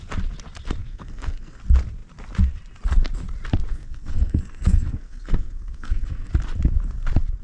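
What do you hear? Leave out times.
Footsteps on a dry, stony dirt track.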